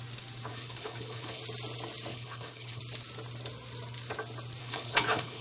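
Green beans sizzling in melted butter and garlic in a nonstick frying pan as they are turned with tongs. A few clicks of the tongs against the pan, the sharpest about four and a half seconds in.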